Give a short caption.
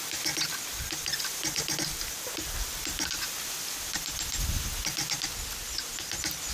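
Hand-held chisel paring and levering waste out of a notch in a wooden post: rapid, irregular clicks and cracks of wood fibres splitting and chips breaking away.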